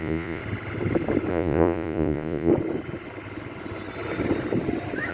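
Street traffic noise: cars and a small motor vehicle running by, an uneven rumble that swells and eases.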